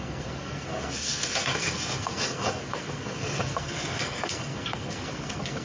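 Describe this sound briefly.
Hands handling a small model steam traction engine while working a white band around its painted boiler: scattered small clicks, taps and rustles.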